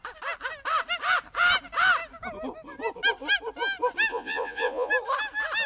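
Several monkeys chattering: a rapid, overlapping run of short, high calls that rise and fall in pitch, several a second.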